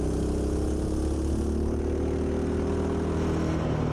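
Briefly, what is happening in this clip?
Small gasoline engine of a mini bike running under way, with wind noise on the microphone.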